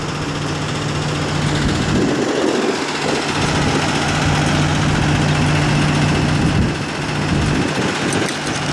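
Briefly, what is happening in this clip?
A flatbed tow truck's diesel engine running as the truck pulls up.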